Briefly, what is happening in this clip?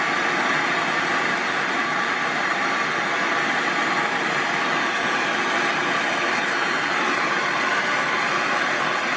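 Propane torch burning with a steady hiss.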